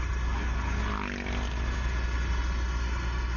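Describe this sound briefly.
Steady low engine and road rumble heard inside a moving car's cabin.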